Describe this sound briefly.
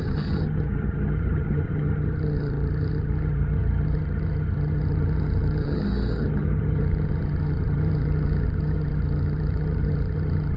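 Land Rover 300Tdi turbodiesel engine running steadily, heard from on the bonnet.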